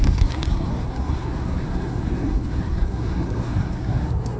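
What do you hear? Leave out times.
Strong wind buffeting the microphone, a steady low rumble.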